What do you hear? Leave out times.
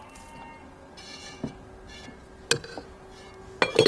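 Metal spoon clinking against a white enamel pot and its lid.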